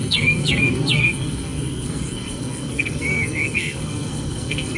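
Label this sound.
house sparrow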